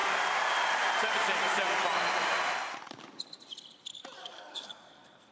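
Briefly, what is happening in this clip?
Tennis rally on a hard court: racket strikes on the ball and squeaking shoes.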